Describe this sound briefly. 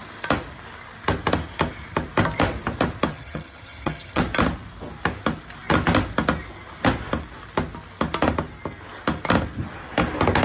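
Wooden spatula knocking and tapping against a frying pan while stirring cooked Swiss chard, in quick irregular runs of taps with short pauses.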